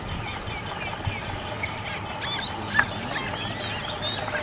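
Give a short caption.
Many wild birds chirping and calling together in short, quick rising and falling notes.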